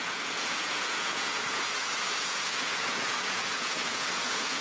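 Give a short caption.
Steady rush of wind and water around a Leopard 45 cruising catamaran sailing fast on a beam reach, at about ten knots of boat speed in 25 knots of wind.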